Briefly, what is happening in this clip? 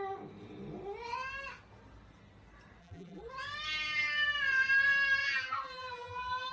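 Domestic cat yowling.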